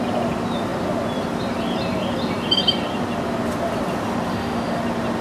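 Carolina wrens at the nest giving short, high chirps: one at the start and a quick cluster about one and a half to two and a half seconds in, over a steady low background hum.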